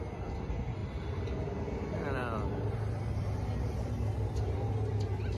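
Low, steady engine rumble from cars at a drag strip, growing louder in the second half.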